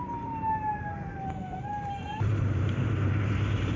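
A siren wailing, its pitch sliding slowly down, cut off suddenly about two and a half seconds in. Then comes steady street traffic noise with a low engine hum.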